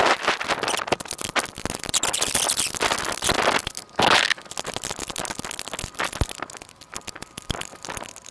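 A wrench working on the backhoe's mounting bolts: irregular metallic clicking and rattling, with one louder burst about four seconds in, thinning out toward the end.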